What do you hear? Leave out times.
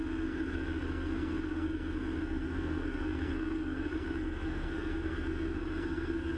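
Single-engine light aircraft's engine and propeller running steadily in cruise flight, one constant drone with no change in pitch.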